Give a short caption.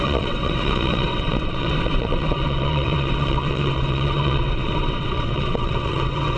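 Dirt-track race car's engine running steadily without hard revving, heard from inside the cockpit.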